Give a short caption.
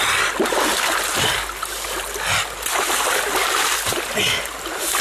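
Fast-flowing stream water rushing steadily, with irregular splashes as a person moves about in the current and dips raw meat into it.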